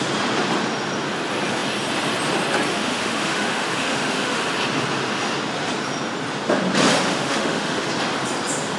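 Car assembly-line din: steady machinery noise with rattles and squeals from the conveyors and overhead carriers. About six and a half seconds in there is a short, louder rasping burst from the line.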